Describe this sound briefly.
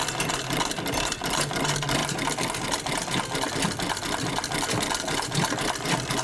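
Foot-powered Singer treadle sewing machine stitching two layers of fabric together, a fast, even clatter of the needle mechanism.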